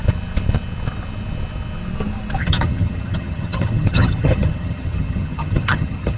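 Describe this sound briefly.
Fast-forwarded background noise: a steady low hum with scattered short clicks and knocks.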